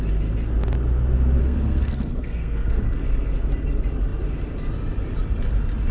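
Vehicle driving on the open road, heard from inside the cab: a steady low engine and tyre rumble, with a few brief clicks.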